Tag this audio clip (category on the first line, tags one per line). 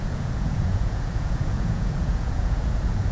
Soundscapes > Nature
soundscape
artistic-intervention
natural-soundscape
sound-installation
Dendrophone
modified-soundscape
phenological-recording
nature
data-to-sound
weather-data
raspberry-pi
field-recording
alice-holt-forest